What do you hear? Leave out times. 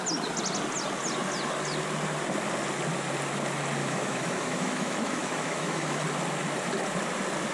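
Steady rush of shallow river water running over a riffle.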